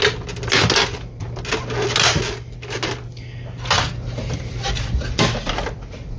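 Plastic clicks and knocks from a Canon Pixma MG6820 printer's housing parts as they are snapped into place and handled. The sharp snaps come a second or so apart, with a cluster near the end.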